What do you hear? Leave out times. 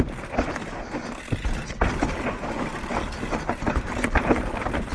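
Banshee Scream downhill mountain bike descending a rough, washed-out forest trail: continuous clatter and rattle of the bike over roots and stones, with the tyres crunching on the dirt and frequent sharper knocks from hard hits.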